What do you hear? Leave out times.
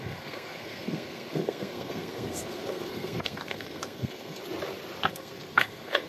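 Water rushing steadily from the spray bar of an Utmost Adventurer highbanker through its metal hopper and classifier screen.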